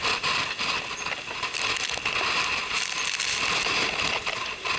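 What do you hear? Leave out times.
Strong wind buffeting the microphone on the deck of a Class 40 racing yacht beating upwind, mixed with the rush of water and spray along the hull in a rough sea. A loud, continuous hiss with frequent crackling hits, swelling and easing as gusts and waves come through.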